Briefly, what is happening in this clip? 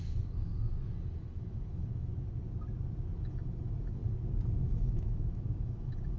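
Steady low rumble of a car driving, heard from inside the cabin: engine and road noise, with a few faint brief noises on top.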